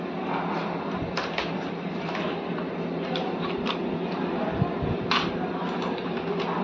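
Scattered clicks and knocks as a plastic USB keyboard and its cable are handled and set down on a laptop, over a steady low hum.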